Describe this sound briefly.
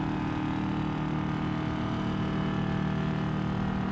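1974 White Road Boss's 8V71 two-stroke Detroit Diesel running hard at steady revs under load, doing a burnout with the drive tyres spinning.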